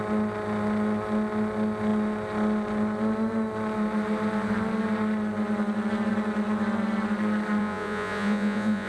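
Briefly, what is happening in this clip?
Quadcopter's four Emax MT2216 brushless motors and propellers running in flight, a loud steady buzzing hum whose pitch wavers a little as the flight controller adjusts motor speed. The sound is picked up by the camera mounted on the drone.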